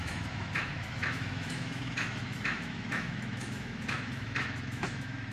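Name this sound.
television static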